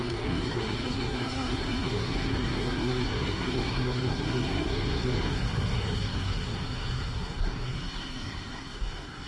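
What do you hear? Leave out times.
AJS Tempest Scrambler's 125 cc single-cylinder engine running at half-advanced ignition timing, heard on board with wind rush.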